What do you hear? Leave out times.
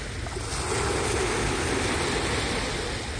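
Small sea waves washing onto a sandy beach.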